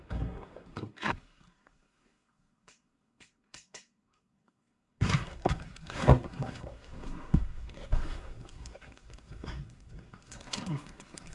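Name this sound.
handled objects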